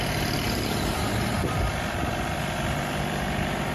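John Deere 3036E compact tractor's diesel engine running steadily at low speed as the tractor creeps along the truck deck, with a brief clunk a little under two seconds in.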